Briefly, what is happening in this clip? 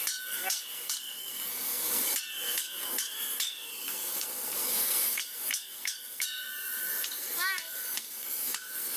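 A gas torch hisses steadily as it heats a steel bar. After a cut, a hammer strikes steel on an anvil in quick groups of blows, each strike ringing, as it curls a hinge strap around a pin in a bending jig to form the hinge barrel.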